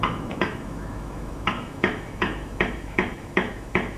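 Sharp clicks, two near the start, then from about a second and a half in a run of evenly spaced ones, about two and a half a second.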